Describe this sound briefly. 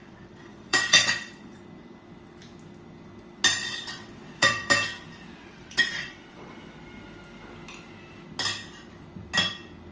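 Metal spoon and fork clinking and scraping against a glass plate while eating, about nine irregular clinks, some in quick pairs, each with a brief ring.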